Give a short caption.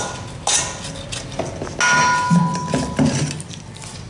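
Kitchen knife scraping skin off a cooked beef tongue and knocking against a stainless steel bowl.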